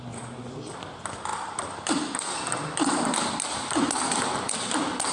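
Table tennis rally: the celluloid-type ball clicking sharply off bats and the table in a quick, regular rhythm, starting about one and a half seconds in after a few scattered taps.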